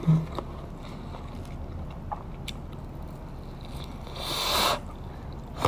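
Eating sounds: a crunchy bite into battered fried food about four seconds in, with a few small clicks of metal chopsticks and a sharp click near the end.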